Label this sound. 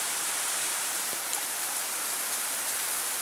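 rain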